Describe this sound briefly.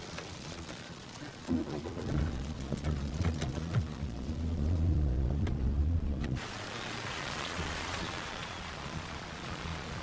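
Low engine rumble inside a car with a few sharp knocks.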